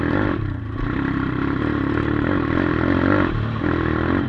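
Four-stroke single-cylinder 140cc pitbike engine running under throttle while being ridden on a dirt track, eased off briefly about a second in and again after about three and a half seconds.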